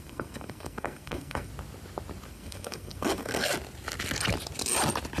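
A few short clicks as silicone pop-it bubbles are pressed, then the zipper of a silicone pop-it bag is pulled open in two zipping strokes in the second half, the later one the louder.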